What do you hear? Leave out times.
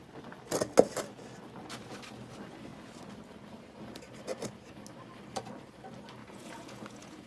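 Water pouring from a kettle into a metal pot of chicken over a wood fire: a faint, steady splashing.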